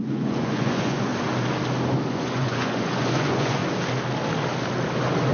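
Hydra-Sports center-console boat with four Yamaha outboards running past at speed: a loud, steady rush of hull spray and water, with the outboards' low drone underneath that grows plainer near the end.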